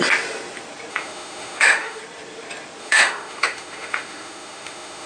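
Spoke key working on the spokes of a mountain bike wheel as loose spokes are tightened: about five sharp metallic clicks and pings, the loudest about two and a half seconds in with a brief ring from the struck spoke.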